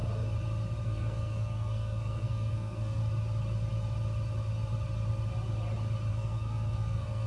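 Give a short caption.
Gas fireplace burning.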